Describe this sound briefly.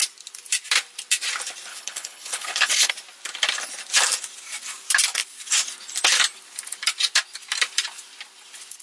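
Irregular clicks, taps and clatter of chainsaw housing parts and small screws being handled and set down on a workbench while the saw's covers are taken off and changed.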